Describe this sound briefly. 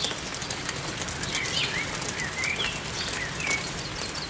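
Steady rain falling on roofs and gardens, with small songbirds chirping and whistling through it.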